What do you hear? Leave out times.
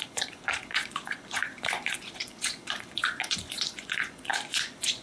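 Silicone spatula working beaten egg into coffee choux pastry dough in a glass bowl.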